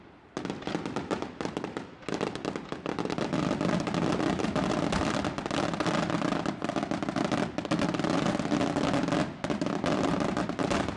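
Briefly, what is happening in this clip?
Daytime aerial fireworks bursting.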